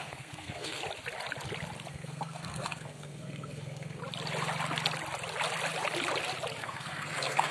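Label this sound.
water splashing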